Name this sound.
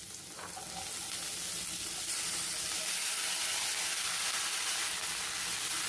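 frying food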